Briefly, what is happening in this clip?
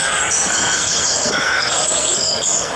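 European robins and other small woodland birds singing, with overlapping phrases of high, rapid trills and lower repeated whistled notes.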